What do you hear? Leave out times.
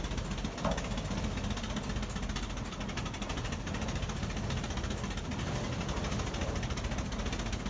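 1911 Big Four Gas Traction tractor's large four-cylinder engine running with a rapid, steady chuffing beat as the tractor drives on its steel wheels.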